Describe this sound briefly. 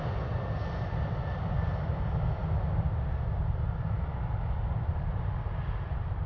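Boeing 777-300's Pratt & Whitney PW4090 turbofans spooling up from idle to takeoff thrust.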